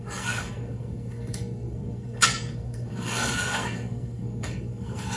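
Handling noise at a workbench: soft rubbing and rustling as a plastic model hull and a squeeze bottle of glue are handled, with a single sharp click about two and a half seconds in, over a steady low hum.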